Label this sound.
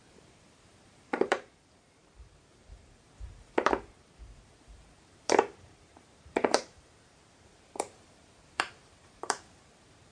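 pop-it toy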